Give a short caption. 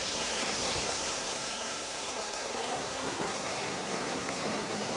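Ocean surf breaking against a seawall and washing over the promenade.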